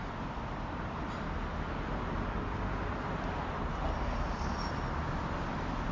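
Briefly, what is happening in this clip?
Steady city street traffic: vehicles passing, with a low engine hum under continuous road noise.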